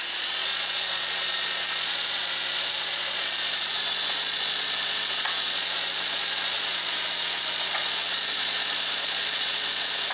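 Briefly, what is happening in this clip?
A Silverlit Sky-Knight toy helicopter's small electric motors and rotors whir steadily while it is held in the hand, with a few faint clicks. The note shifts slightly a couple of times as the tail rotor spins up, yet the constant spin to the left stays uncorrected.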